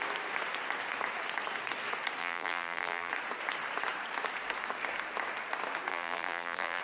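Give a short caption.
Audience applauding: dense, steady hand clapping with individual sharp claps standing out.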